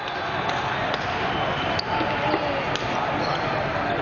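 Busy volleyball hall: a steady babble of many voices with scattered sharp smacks of volleyballs being hit and bounced on the courts, in a large hall.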